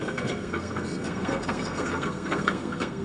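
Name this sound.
hydraulic breaker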